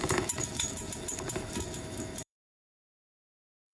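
Light jingling, clicking and rattling handling noises as someone moves right up to the recording device. The sound cuts off suddenly about two and a half seconds in.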